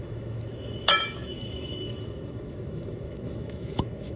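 One sharp clink of hard treatment tools knocking together, ringing briefly, about a second in, then a smaller tick near the end, over a steady low background hum.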